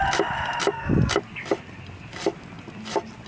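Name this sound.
cleaver chopping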